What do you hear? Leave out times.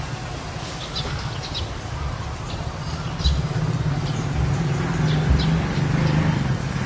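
Outdoor ambience.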